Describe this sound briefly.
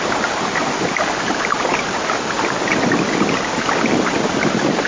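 Water splashing and lapping against a Sidekick inflatable outrigger float and the kayak's hull as the sailing kayak moves, many small splashes over a steady rush of water.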